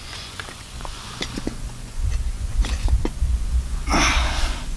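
Scattered small clicks and knocks of someone handling things, with a short breathy hiss like a sniff about four seconds in, over a low rumble that starts about halfway.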